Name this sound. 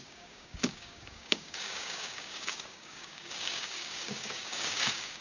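chopping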